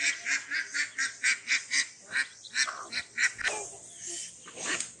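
Domestic chicks peeping: a quick run of short, high peeps, about four a second, then more scattered calls, some falling in pitch.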